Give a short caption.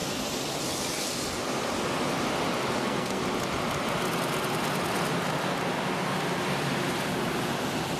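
Electric locomotive towing a rake of unpowered Izukyu 2100 series passenger cars past on a delivery run: a steady wheel-on-rail running noise that grows a little louder mid-way, with wind on the microphone.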